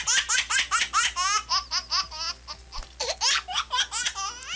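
High-pitched giggling laughter in quick repeated bursts, about five a second, with a short break about halfway through.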